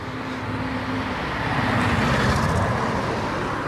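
A car passing by on the street, its tyre and engine noise swelling to a peak about halfway through and then fading.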